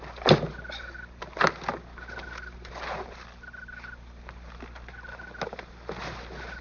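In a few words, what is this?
cow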